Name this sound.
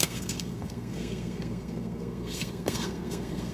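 trading cards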